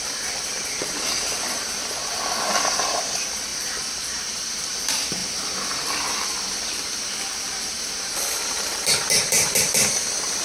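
Rice boiling in masala water in a large aluminium pot, with a metal ladle stirring and scraping through it. About nine and a half seconds in, a quick run of five or six sharp metallic taps as the ladle is knocked against the pot.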